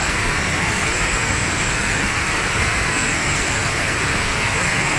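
Steady rush of flowing water, an even hiss with no change in level. Faint, short, high-pitched chirps come and go a few times over it.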